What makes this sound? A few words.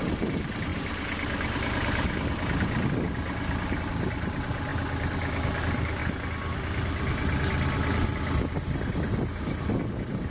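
tractor engine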